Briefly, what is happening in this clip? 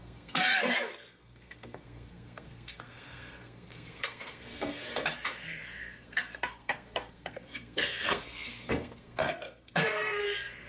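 A person eating chicken tenders.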